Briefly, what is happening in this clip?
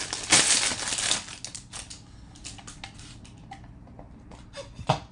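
Foil trading-card pack wrapper being torn open and crumpled.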